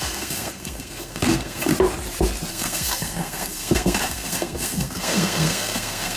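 Cardboard shipping box being opened by hand: three sharp knocks about half a second apart as the flaps are pulled open, and another about four seconds in. Near the end there is rustling as the plastic-wrapped contents are handled.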